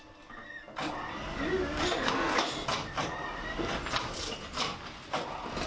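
Electric chain hoist running as it pulls the engine and front subframe out of a Mitsubishi Space Wagon, starting about half a second in, with repeated metal clanks and creaks from the assembly as it drags and shifts.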